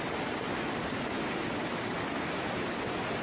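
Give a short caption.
Waterfall.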